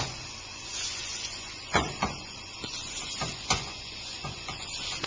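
A handful of short, irregular knocks and clatters of kitchenware being handled, over a faint steady hiss.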